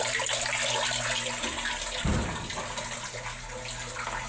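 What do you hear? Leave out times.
Water running into an American Home top-load washer through its repaired inlet valve, a steady hiss with a low hum underneath.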